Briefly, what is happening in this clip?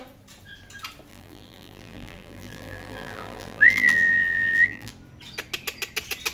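Young white-rumped shama (murai batu) in a cage giving a short burst of quick warbling notes that sweep up and down.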